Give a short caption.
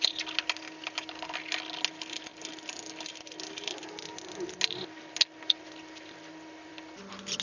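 Hand-tool work on parts of an old bench grinder's electrical switch.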